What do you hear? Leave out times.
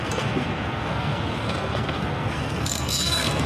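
Steady wind noise on the microphone.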